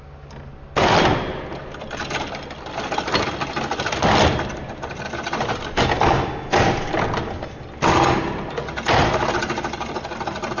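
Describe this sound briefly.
Foosball table being played: scattered sharp knocks and clacks of the rods and player figures, a stretch of rattling.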